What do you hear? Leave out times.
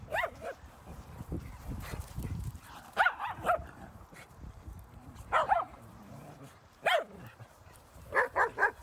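Dogs at play barking.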